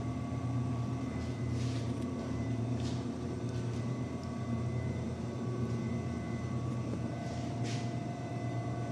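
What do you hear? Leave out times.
A steady electrical hum of running equipment, with several steady tones layered in it and a few faint clicks.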